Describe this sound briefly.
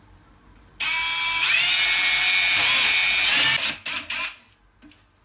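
Ryobi brushless cordless drill boring holes through a painted wooden board.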